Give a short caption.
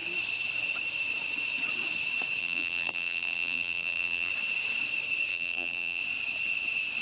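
Steady, high-pitched drone of insects singing, unbroken throughout, with faint scuffling and leaf rustle underneath from young macaques wrestling on stone.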